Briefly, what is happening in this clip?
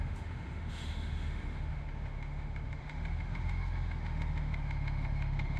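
Trial truck's diesel engine working at low speed as the truck crawls up a steep dirt bank.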